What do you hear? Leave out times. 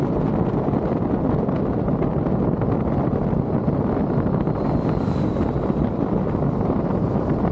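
Steady wind and road noise of a moving car, with wind buffeting the microphone.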